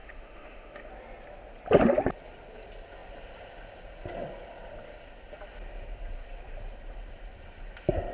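Swimming-pool water heard through an underwater camera: muffled sloshing and gurgling, with one loud gurgle about two seconds in, a softer one around four seconds, and another near the end.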